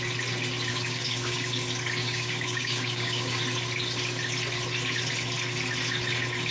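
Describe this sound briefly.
Aquarium filter outlet splashing and bubbling water at the surface of the tank, over the steady low hum of the pump.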